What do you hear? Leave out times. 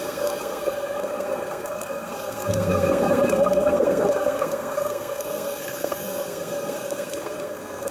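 Scuba regulator breathing recorded underwater.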